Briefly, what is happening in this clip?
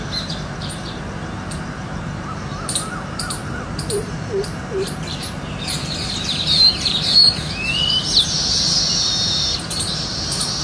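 Mixed birdsong: many high chirps and trills.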